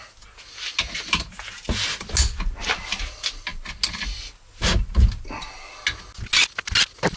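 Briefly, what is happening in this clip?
Socket ratchet clicking as the casing bolts around a manual gearbox are undone, with clinks of steel bolts.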